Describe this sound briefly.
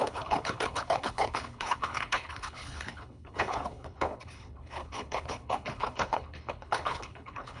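Scissors snipping through a laminated plastic sheet: a quick, irregular run of short crisp cuts.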